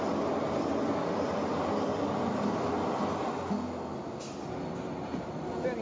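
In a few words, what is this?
truck engine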